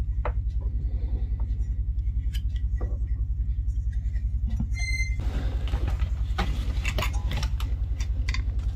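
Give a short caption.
Metal hard-drive parts being handled and set down.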